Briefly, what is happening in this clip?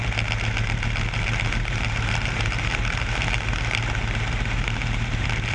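Briggs & Stratton Animal four-stroke single-cylinder kart engine running at race speed, a steady drone, with wind rushing over the onboard microphone.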